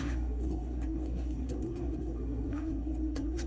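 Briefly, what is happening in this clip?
Metal bangles on a wrist clinking and jingling in short, scattered clicks as frosting is spread over a cake with a spatula, over a steady low hum.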